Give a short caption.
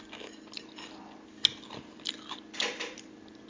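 Close-up eating sounds of a person chewing breaded fried food.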